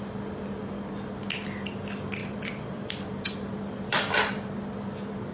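A few small clicks and taps, then a louder double knock about four seconds in, as a liquid-tint bottle and its brush cap are handled and set down. A steady low hum runs underneath.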